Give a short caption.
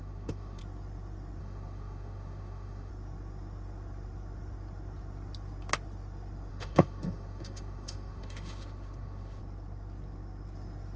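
Thin-sliced meat sizzling in a hot electric pot.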